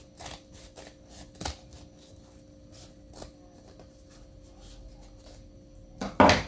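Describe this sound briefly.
Scissors snipping through fabric in a string of small, irregular cuts, trimming away the excess seam edge.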